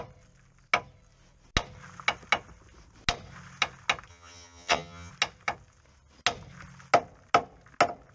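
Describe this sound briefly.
Hand tools working on a car's front suspension: a long breaker bar and socket on the bolts, giving a series of sharp metallic clicks and knocks with some scraping and rubbing.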